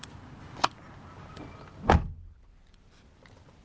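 Car door of a 2002 Proton Perdana: a few light clicks and one sharp click from the door, then about two seconds in the door thuds shut. The outside noise drops away as the cabin closes.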